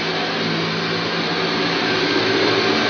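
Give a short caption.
Shark NV801UKT Duo Clean lift-away upright vacuum running steadily as it is pushed over carpet: motor whine and rushing air with the floor-head brushroll turning.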